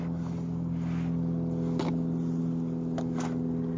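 A steady low mechanical hum holding a few fixed pitches, with a single sharp click about two seconds in.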